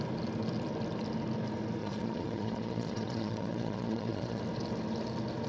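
Small whole fish sizzling steadily as they fry in hot oil in a pan, with a fine crackle of spattering.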